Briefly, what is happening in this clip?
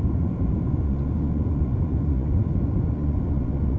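Steady cabin noise inside a Boeing 737 MAX 9 on approach: the rush of airflow and the hum of its CFM LEAP-1B turbofan engines, with faint high whine tones above.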